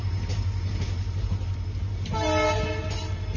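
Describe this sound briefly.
Diesel locomotive hauling passenger coaches past with a steady low engine rumble.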